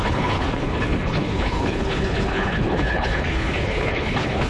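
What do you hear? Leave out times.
TAZARA Mukuba Express passenger train rolling along, heard from beside a coach: a steady loud rumble of wheels on rails with scattered clicks over the rail joints.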